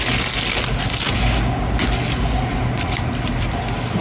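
Clear plastic zip bag crinkling as a remote control is handled in it, opening with a click, then a few light handling clicks.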